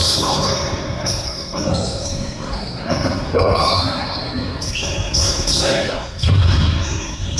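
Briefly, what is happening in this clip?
Basketball bouncing on a wooden gym floor in live game play, with many sharp knocks and players' indistinct voices calling out in a large gym.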